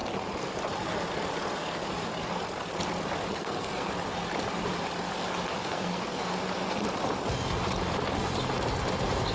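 Bicycle riding along a rough track: steady tyre and wind noise with small clicks and rattles from the bike. A low steady hum joins a little past halfway.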